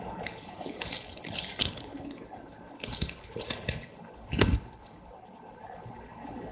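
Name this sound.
knock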